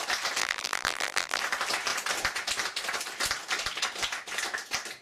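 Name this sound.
audience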